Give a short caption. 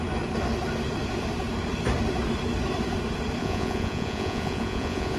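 Coal train led by a Genesee & Wyoming GWU-class diesel locomotive.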